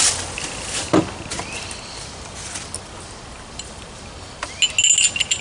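Metal clicks and clinks of a Knight's Armament SR-25 E2 bolt and bolt carrier being fitted back together by hand: a sharp click about half a second in, then a quick cluster of ringing metallic clinks around four and a half seconds in, and one more click just after.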